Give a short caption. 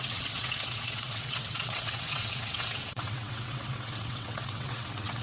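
A split horse mackerel frying in oil in a nonstick pan.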